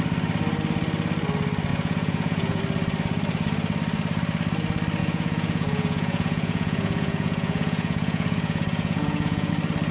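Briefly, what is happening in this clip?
Small engine of a water pump running steadily at constant speed, a continuous low drone.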